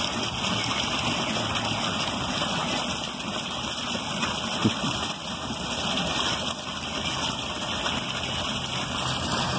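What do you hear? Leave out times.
Steady rushing of running water, continuous and even throughout.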